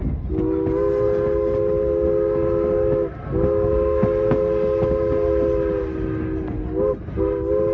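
Steam whistle of No. 89, a 1910 2-6-0 Mogul, sounding the grade-crossing signal: long, long, short, long. The whistle sounds a chord of several notes, over the low rumble of the moving train.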